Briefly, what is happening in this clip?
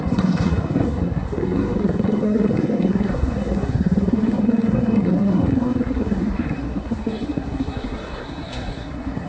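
Bajaj Pulsar 200NS single-cylinder motorcycle engine running in slow stop-and-go traffic, its sound rising and falling as it creeps forward. Other vehicles' horns honk several times around it.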